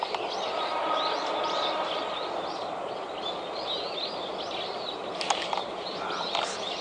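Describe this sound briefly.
Many small birds chirping and chattering, short calls overlapping one another, over a steady outdoor hiss.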